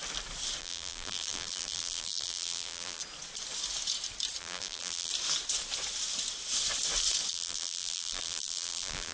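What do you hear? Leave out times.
Crackling, rustling handling noise with many small sharp clicks as a hooked chub is played on a light rod through dry brush and drawn into a landing net.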